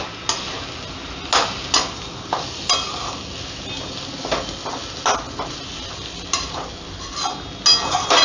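Metal spatula scraping and knocking against a metal wok while stirring a thick, coarse green pea paste, in irregular strokes, some with a brief metallic ring. The paste is stirred without pause so it does not stick to the bottom.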